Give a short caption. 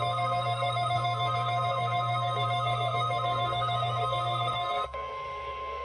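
NOAA weather radio receiver sounding its rapid warbling alert alarm over a steady single-pitch tone, the 1050 Hz warning alarm tone that heralds a weather warning broadcast, here a snow squall warning.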